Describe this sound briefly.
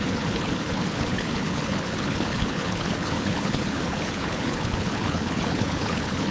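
Mountain stream rushing down a rocky waterfall: a steady, unbroken sound of falling water.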